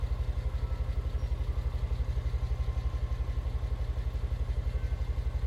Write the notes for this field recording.
Idling semi truck in the parking lot of Double Play Pizza with holiday bells ringing. Recorded with a Tascam DR-40 Linear PCM Recorder.